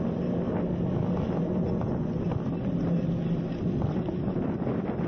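Mountain bike rolling along a dirt trail, with wind rushing over the handlebar-mounted camera's microphone and small irregular knocks and rattles from the bike going over bumps.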